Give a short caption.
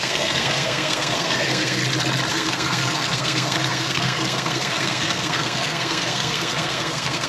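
Water running hard and steadily from a pipe.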